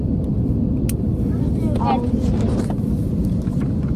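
Steady low cabin noise of an airliner in flight, the engine and air noise holding an even level throughout. A single sharp click comes about a second in, and a voice is briefly heard near two seconds.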